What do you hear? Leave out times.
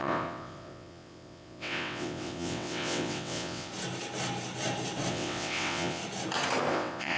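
Flat hand file scraping across a small silver block held in a wooden ring clamp, in long runs of quick back-and-forth strokes. A few loud knocks break up the filing.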